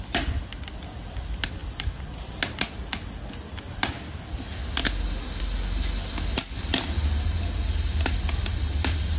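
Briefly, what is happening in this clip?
Afghan kazan pressure cooker hissing steam from its lid valve.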